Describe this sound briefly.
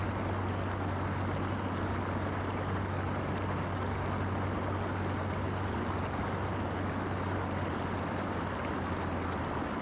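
Steady rush of flowing river water.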